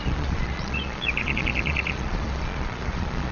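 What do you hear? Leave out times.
Birds chirping and trilling in short, repeated phrases over a steady low rumble.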